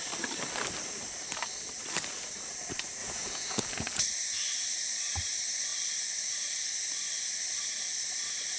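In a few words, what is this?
insects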